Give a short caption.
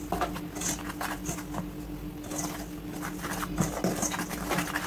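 Metal spoon stirring dry flour and breadcrumbs in a stainless steel bowl, scraping and clinking irregularly against the bowl, with a few louder knocks. A faint steady hum underneath.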